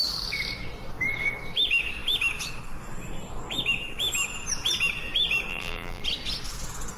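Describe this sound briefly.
Songbirds singing: fast high trills and runs of quick repeated chirps, in phrases with short lulls between them.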